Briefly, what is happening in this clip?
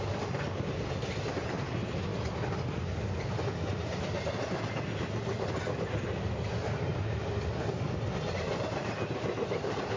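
BNSF double-stack container train passing close by at speed: a loud, steady rolling noise from the steel wheels of the loaded well cars running over the rails.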